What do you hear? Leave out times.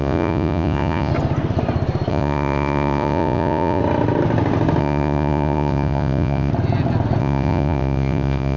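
Small motorcycle engine running steadily at low speed, a continuous low rumble.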